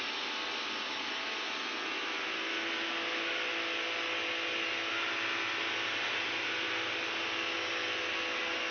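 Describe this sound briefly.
Pressure washer running steadily: a constant motor hum under the hiss of the water jet as a motorcycle and scooter are sprayed down.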